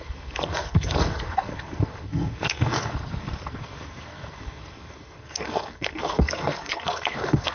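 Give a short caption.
Kayak paddling: the paddle blades dip and splash with water dripping and trickling off them, and now and then a sharp knock.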